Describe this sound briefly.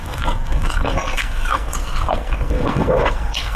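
Close-miked chewing of beef tripe.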